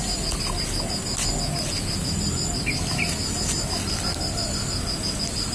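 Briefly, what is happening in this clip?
Crickets chirring: a steady, high-pitched trill of rapid pulses, with a few faint clicks.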